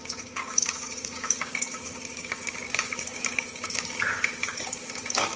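Chopped garlic frying in a little hot refined oil in an aluminium pot: a soft, irregular sizzle of small crackles and pops.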